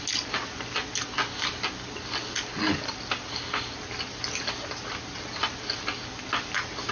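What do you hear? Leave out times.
Close-miked chewing of fried chicken: a run of short, irregular wet mouth clicks and smacks over a steady low hum.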